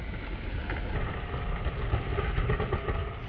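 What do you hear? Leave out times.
K'nex model roller coaster train rolling along its plastic track, a continuous rumble that slowly fades.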